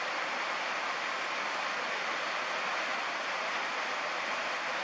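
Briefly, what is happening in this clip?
Heavy monsoon rain pouring with a steady hiss.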